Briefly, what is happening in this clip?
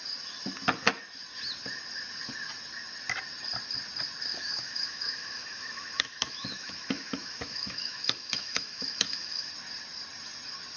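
Small metal tools clicking and clacking as a bit-holder socket, a screwdriver bit and a ratchet are handled and set into a plastic tool case.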